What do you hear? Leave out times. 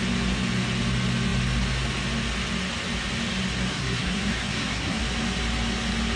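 Steady low hum with an even hiss: background room noise on the microphone.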